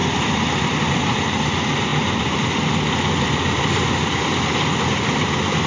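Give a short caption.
Malkit combine harvester running steadily at working speed while its unloading auger discharges threshed rice, with a tractor engine running alongside. The sound is a continuous, even machine noise.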